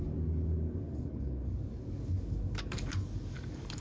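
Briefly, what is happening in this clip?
Car driving at road speed, a steady low road and engine rumble heard from inside the cabin.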